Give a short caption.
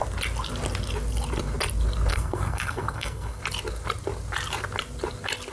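Close-miked eating of mutton curry and rice by hand: steady chewing and biting with many sharp, irregular wet clicks and smacks, and fingers squishing through curry-soaked rice.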